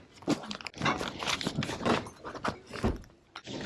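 Irregular crackling and rustling from close handling noise, a quick run of small clicks and crinkles that fades almost to quiet just before the end.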